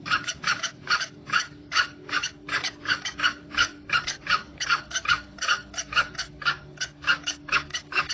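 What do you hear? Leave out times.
Green junglefowl lure call.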